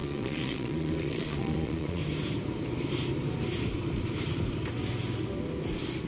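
Repeated swishing strokes of a broom sweeping debris off pavement, about one to two strokes a second, over a steady low rumble.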